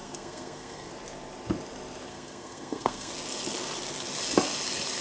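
Chopped onions sizzling gently in sunflower oil in a non-stick frying pan as they soften, the sizzle growing louder in the second half. Now and then a wooden spoon knocks and scrapes against the pan as the onions are stirred.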